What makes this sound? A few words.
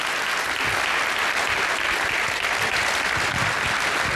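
audience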